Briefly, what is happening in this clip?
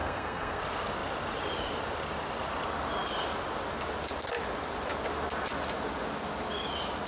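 Metal clinks and clicks of a wrench and cable lugs on lead-acid battery terminals as cables are bolted on: a few scattered sharp clicks.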